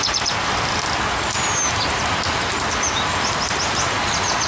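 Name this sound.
hummingbird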